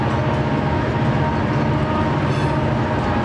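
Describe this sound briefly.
Freight train passing close by.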